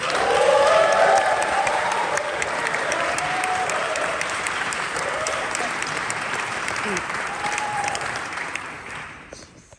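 Audience applauding, with a few voices over the clapping; the applause dies away about nine seconds in.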